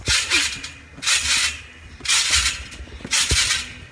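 A person bouncing on a trampoline: a rhythmic swish about once a second as the mat and springs take each bounce, with low thumps underneath.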